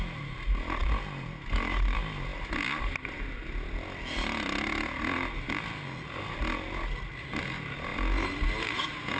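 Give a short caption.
Motocross bike engine revving up and down repeatedly as it is ridden hard around a dirt track, heard from the rider's helmet camera with low buffeting on the microphone.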